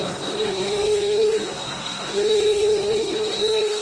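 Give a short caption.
Bissell PowerForce bagged upright vacuum cleaner running steadily as it is pushed over a rug and a wood floor, a constant motor whine over airflow noise.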